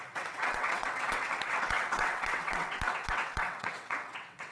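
Audience applauding, a dense patter of many hands clapping that starts at once and dies away near the end.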